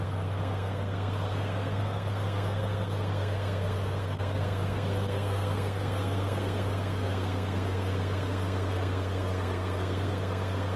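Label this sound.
skidder engine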